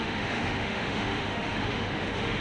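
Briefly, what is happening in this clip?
Mobile crane's diesel engine running steadily under load as it holds a heavy statue aloft, with the chatter of a large crowd over it.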